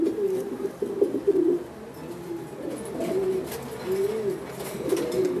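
Domestic pigeons cooing in a loft: low, wavering coos that overlap one another, almost without a break.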